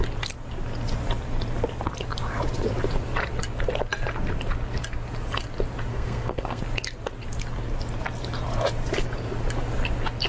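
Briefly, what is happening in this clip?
Close-miked chewing of raw salmon rolls: wet mouth sounds with many small clicks, over a steady low hum.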